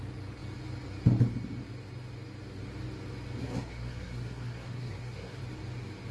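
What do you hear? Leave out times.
Steady electric hum of an induction cooktop running under a pan of chicken gravy.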